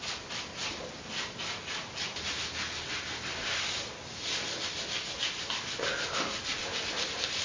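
Gloved hands massaging dye-soaked hair against the scalp: faint, quick rubbing strokes, several a second.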